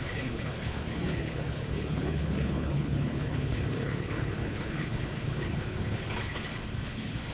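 Motor vehicle engine running steadily with road and wind noise, as while travelling along a road.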